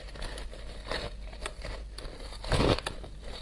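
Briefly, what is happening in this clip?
Close-miked crunching and chewing of a block of refrozen purple crushed ice: dense, irregular crackly crunches from bites and chewing.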